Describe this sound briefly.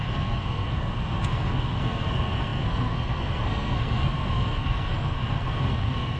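Skis running over firm groomed snow with wind rushing on the microphone: a steady loud rushing noise with a low rumble.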